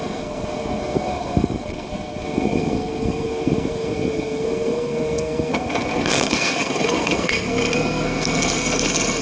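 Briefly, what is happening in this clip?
A boat's engine running steadily, over water washing along a wooden boat's hull.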